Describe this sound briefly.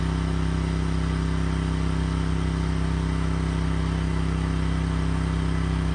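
Gasoline pressure washer engine running steadily.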